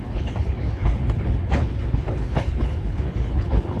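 Heritage railway train carriage rolling along, heard from aboard: a steady low rumble with irregular clacks and knocks from the wheels on the track.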